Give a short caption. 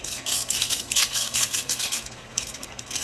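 A small seasoning sachet crinkling as it is shaken and squeezed over the pan, the granules sprinkling out, in two spells of quick rustling.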